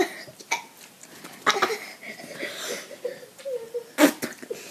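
A girl coughing, gasping and blowing out a mouthful of dry seasoning powder, in short breathy bursts with a muffled hum between them; the loudest burst comes about four seconds in.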